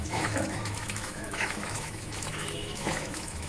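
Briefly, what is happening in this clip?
A hand kneading and squeezing thick, wet cabbage-and-flour pakora batter in a plastic bowl, making faint, irregular wet squishes and small clicks.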